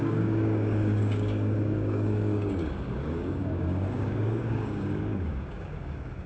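Jet ski engine held steady at speed, then its pitch falls away twice as the throttle eases, and it rises again near the end.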